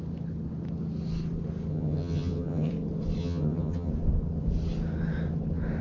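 Fly line being stripped in by hand in short, soft pulls, over a steady low hum from an unseen motor.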